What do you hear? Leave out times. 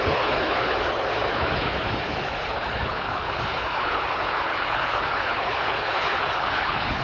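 The four turbofan engines of an AirBridgeCargo Boeing 747-8F running at high power on the runway, a loud steady jet roar.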